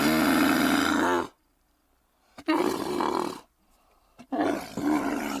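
Dromedary camel calling: three long, low, wavering calls. The first ends about a second in, the second comes about two and a half seconds in, and the third begins about four and a half seconds in and runs on.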